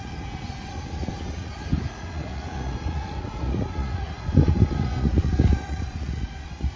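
Small electric motor of a micro foam RC Boeing 727 model whining in flight: a steady tone with overtones that wavers slightly in pitch as the plane passes. Low rumbling from wind on the microphone swells about four and a half seconds in.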